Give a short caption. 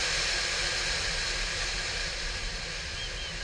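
Porsche 911 (996) at speed: a steady rush of wind and road noise over the flat-six engine.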